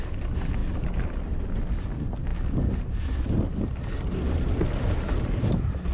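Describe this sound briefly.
Wind buffeting the camera microphone while riding a Giant Talon mountain bike on dirt singletrack: a loud, steady low rumble throughout, broken by frequent short knocks and rattles from the bike jolting over the rough trail.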